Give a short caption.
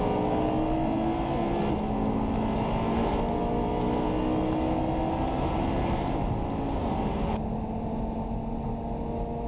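Audi R8 V10 Spyder's V10 and Audi TT RS Roadster's turbocharged five-cylinder heard together under full-throttle acceleration.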